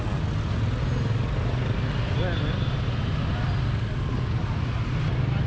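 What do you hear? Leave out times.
Motorbike engine running steadily while riding slowly through street traffic, heard from the rider's seat.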